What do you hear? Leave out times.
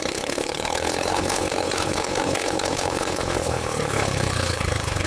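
Royal Enfield Bullet 350 ES single-cylinder engine running through a short open exhaust pipe instead of the stock silencer, really loud. It idles.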